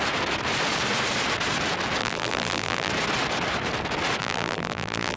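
Loud, steady wind rushing over the microphone aboard a small motorboat under way, mixed with the noise of the boat moving through the water.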